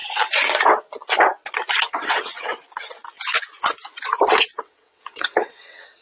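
Paper rustling and crackling as a large picture book's pages are handled and turned, in a string of short irregular crinkles and clicks.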